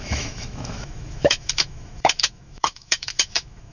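A run of sharp, very short clicks or ticks, about a dozen, irregularly spaced with some in quick pairs and clusters, beginning about one and a half seconds in.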